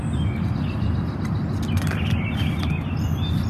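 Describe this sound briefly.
Steady outdoor background noise with a few faint bird chirps scattered through it.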